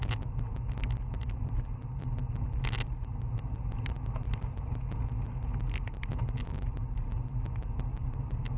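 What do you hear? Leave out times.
Wind buffeting the microphone of an action camera mounted on a road bicycle rolling at about 18 mph, heard as a steady low rumble. Frequent irregular sharp clicks and knocks sound over it.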